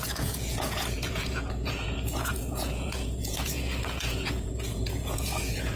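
Cat5 data cable scraping and clicking against the plastic electrical box and the drywall edge as it is pulled through by hand, in short irregular rubs and ticks. A steady low hum runs underneath.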